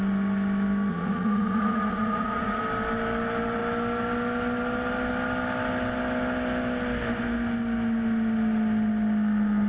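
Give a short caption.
Honda CBR600RR's inline-four engine running at cruising revs, its note sinking and rising slowly as the throttle changes, over wind noise.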